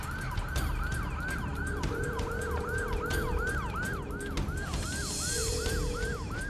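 Police car siren in a fast yelp, about three falling sweeps a second, over the low rumble of a car driving behind it.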